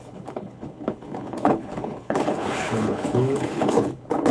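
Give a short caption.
Stiff clear plastic packaging being pulled and handled inside a cardboard box: irregular crinkling, rustling and clicking of the plastic inserts around the boxed statues.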